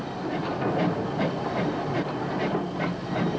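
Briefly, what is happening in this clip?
GER E4 (T26) 2-4-0 steam locomotive working along a platform.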